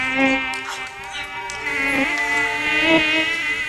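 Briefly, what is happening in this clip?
A swarm of mosquitoes whining: several high buzzing tones overlap, each wavering in pitch.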